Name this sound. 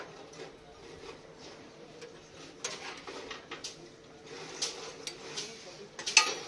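rebar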